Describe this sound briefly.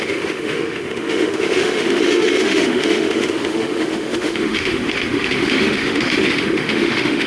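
Toy semi-truck with a car-carrier trailer pushed by hand across a wooden floor, its small wheels rolling with a steady rattle.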